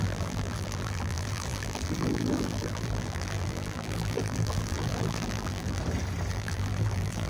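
Water sloshing and lapping against a small boat's hull, over a steady low hum. There is a single sharp knock about four seconds in.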